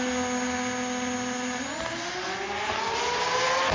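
Drag car engine holding a steady pitch on the start line, then launching about two seconds in, its note climbing as the car accelerates down the strip. A sharp break comes near the end.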